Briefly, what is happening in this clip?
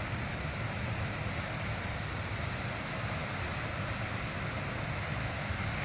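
Floodwater rushing steadily through a dam's spillway gates, opened about two feet, and churning in the turbulent tailwater below: a continuous, even rushing with a deep rumble beneath it.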